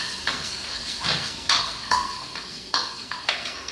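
Seafood sizzling in a hot frying pan just after white wine has gone in, the hiss fading, with about seven sharp knocks as the pan is tossed on the gas burner and the clam shells shift inside it.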